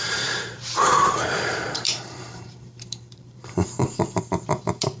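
A breathy exhale, then a sharp click about two seconds in, followed near the end by a quick run of light clicks, about seven a second, as a folding knife is handled.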